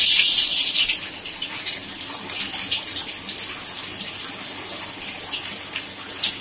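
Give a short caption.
Marinated quail pieces going into hot oil in a steel kadai.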